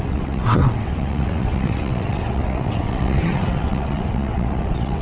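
Steady low road rumble heard from inside a moving hybrid car in city traffic, with a single short thump just under a second in.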